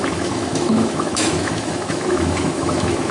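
Thin Bengali chicken curry (jhol) with potato and papaya boiling in an open pan: a steady bubbling with small ticks, and a couple of sharper pops around the middle.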